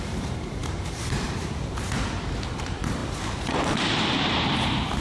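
Takedown onto a wrestling mat: light taps and shuffles of bare feet on the mat, then about two-thirds of the way through a sudden thud as a body hits the mat, followed by about a second of rushing, scuffing noise that fades.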